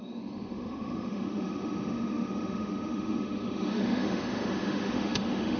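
Xiaomi robot vacuum cleaner starting up: its motors spin up with a rising whine that levels off after about a second and a half, and the running noise grows louder about four seconds in. A single sharp click comes shortly after.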